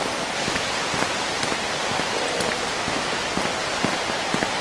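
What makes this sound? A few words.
footsteps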